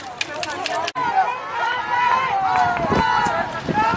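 Voices of players and people on the sideline calling out across an open field, with an abrupt cut in the sound about a second in.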